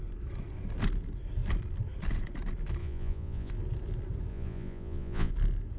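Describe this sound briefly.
Bicycle rolling along a paved path, recorded on a GoPro Hero7 Black: a steady rumble of tyres and wind on the microphone, broken by scattered sharp clicks and knocks as the bike and camera rattle over bumps.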